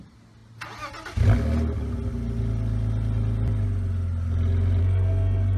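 BMW E46 M3's straight-six engine cranked on the starter and catching about one and a half seconds in with a loud flare of revs, heard at the quad exhaust tips. It then settles into a steady idle.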